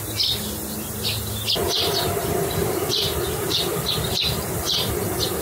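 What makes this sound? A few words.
bird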